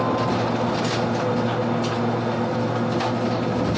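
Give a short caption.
Interior of a Solaris Urbino 18 III Hybrid articulated bus under way: a steady drivetrain hum made of several even tones over road noise. Short rattles and knocks from the body come through.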